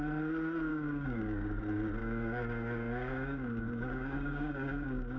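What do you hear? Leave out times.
Enduro dirt bike engine running on the trail, held at fairly steady revs that rise and fall a little with the throttle.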